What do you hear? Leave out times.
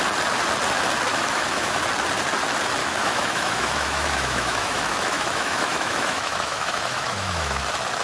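Heavy rain falling steadily on a tent, heard from inside.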